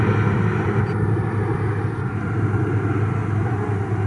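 ATR 72-600 turboprop airliner's twin engines and propellers running at departure power, a steady low drone that fades slowly as the aircraft moves away.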